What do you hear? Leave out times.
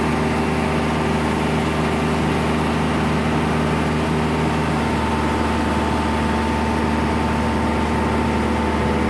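Crane's diesel engine running steadily while it hoists and lowers a heavy load.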